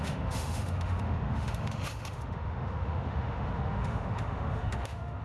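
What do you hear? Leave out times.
Plastic shopping bags and blister-packed fishing lures crinkling and clicking as they are handled, in scattered bursts, over a steady low vehicle rumble.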